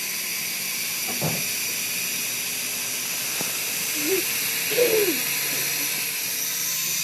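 Syma S107G toy helicopter's small electric motors and coaxial rotor blades spinning while it sits on the carpet, a steady high whirring hiss.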